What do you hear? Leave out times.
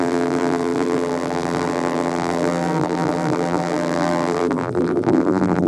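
Portable fire pump engine running steadily.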